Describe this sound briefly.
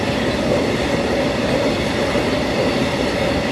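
Freight train wagons rolling past at speed, a continuous loud rumble of steel wheels on rail with steady ringing tones over it.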